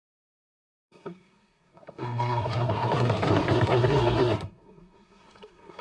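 Electric sewing machine running steadily for about two and a half seconds, stitching a short seam across joined bias-binding strips, with a light click just before it starts.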